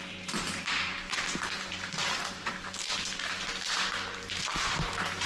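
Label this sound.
footsteps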